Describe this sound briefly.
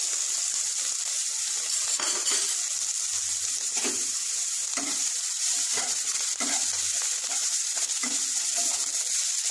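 Chopped onion, carrot, capsicum and coriander leaves sizzling in hot oil in a non-stick kadai, with a steady hiss.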